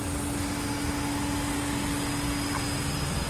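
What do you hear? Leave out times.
Steady outdoor mechanical hum over a wide noise background.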